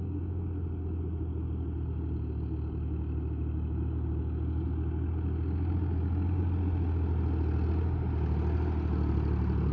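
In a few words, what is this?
tractor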